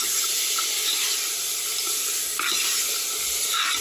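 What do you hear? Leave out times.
Kidney beans and onion paste frying in oil in an open pressure cooker, sizzling steadily, while a spoon scrapes and knocks against the pot as they are stirred.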